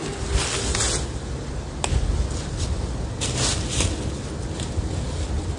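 Dry fallen leaves and a tarp rustling as someone moves about and handles the tarp, in a few short bursts, with one sharp click about two seconds in.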